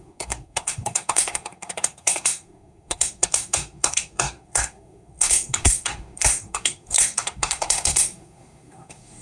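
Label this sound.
clicks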